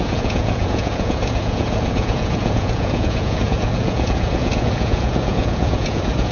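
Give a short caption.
Groundnut thresher running steadily with a constant machine drone, and a dense rattle of groundnut pods pouring from its chute into a plastic tub.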